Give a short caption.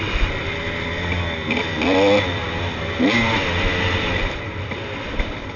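KTM 300 XC two-stroke dirt bike engine running under way on a dirt trail.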